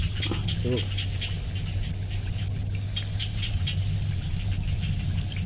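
Insects chirping in quick, faint pulses over a steady low hum.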